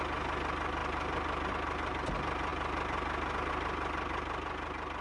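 Small engine running steadily with a fast, even pulse, with one short knock about two seconds in.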